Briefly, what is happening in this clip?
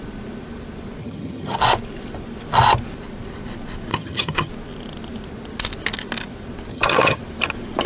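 Handling of small metal tools and plastic pieces on a plywood work board: about a dozen separate clicks, light knocks and short scrapes.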